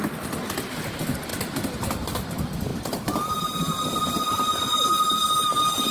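Miniature ride-on steam train running along its track, a steady rumble with frequent clicks of the wheels over the rails. About three seconds in a steady high-pitched tone starts and holds for about three seconds, then cuts off sharply.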